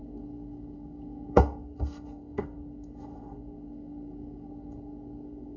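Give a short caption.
Plastic ladle knocking against kitchenware while scooping and spooning thick rabri.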